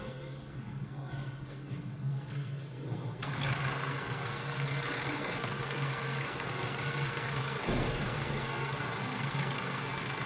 Altstadt-Nord, Köln, Deutschland - Cologne, Museum Ludwig, machines by Andreas Fischer
Inside the museum in the basement area - during an exhibition of sound machines by artist Andreas Fischer. Here a machine that starts to move as tehe visitor pulls a string. In the backgound of the dark room the word "Demut"
soundmap nrw - social ambiences, topographic field recordings and art places